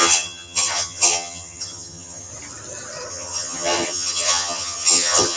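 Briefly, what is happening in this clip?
Metal spatula scraping and knocking against a steel kadai while stirring a thick peanut and potato curry.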